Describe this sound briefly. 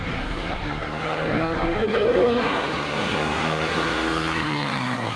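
A Yamaha TT-R125 single-cylinder dirt bike and a 2006 Mustang GT V8 accelerating hard side by side in a drag race. The engine pitch climbs, drops back at each gearshift and climbs again several times.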